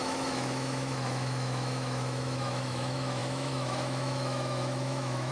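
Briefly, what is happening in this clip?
Mega mud truck's engine pulling steadily as the truck churns through a deep mud pit.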